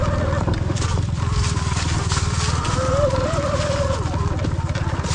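Sur Ron electric dirt bike being ridden, its motor whine wavering up and down in pitch with speed over a steady rumble of wind on the microphone, with a few short knocks from the trail.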